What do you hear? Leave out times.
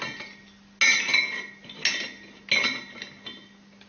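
Steel hydraulic bearing puller and spanner being fitted onto a compressor motor's fan hub.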